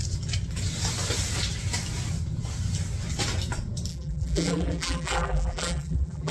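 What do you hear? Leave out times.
Foam and plastic wrapping rustling and crinkling as it is pulled off a leather handbag strap.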